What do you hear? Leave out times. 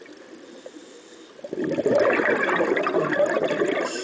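Scuba diver breathing through a regulator underwater.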